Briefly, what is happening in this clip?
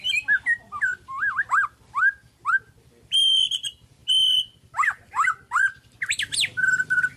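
White-rumped shama of the Bornean race (murai borneo) singing: varied clear whistled phrases of quick falling slurs and short held high notes, ending in a run of repeated notes that speeds up into a fast trill.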